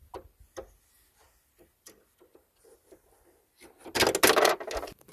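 Light taps of a small plastic toy figure being stepped across a hard dollhouse floor. About three and a half seconds in, these give way to a louder rustling clatter of the figure and set being handled, lasting about a second and a half.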